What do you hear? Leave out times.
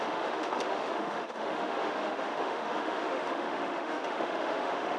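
Steady road noise heard inside a moving car with a 1.9 diesel engine: tyres on wet tarmac and the engine running at an even cruise, with no change in pace.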